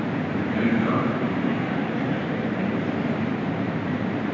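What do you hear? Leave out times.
Indistinct speech over a microphone and loudspeakers, in a few short phrases, over a steady rumbling din of a large hall.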